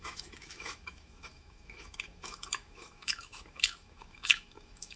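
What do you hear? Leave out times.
Close-miked chewing of a crispy spring roll: many small crackles and wet mouth clicks as the wrapper is crunched, with a few louder crunches scattered through.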